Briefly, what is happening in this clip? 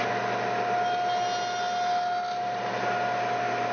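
Table saw with a 1/4-inch dado blade running steadily with a constant whine, cutting a test notch in a wooden muntin bar.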